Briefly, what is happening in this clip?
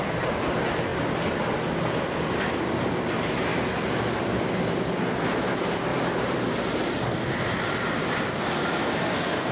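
Heavy diesel lorries and container trucks passing on a multi-lane road: a steady wash of engine and tyre noise.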